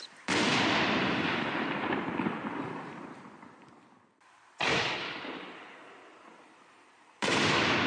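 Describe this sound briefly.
Fox Fireworks Koto Festival 24-shot cake firing.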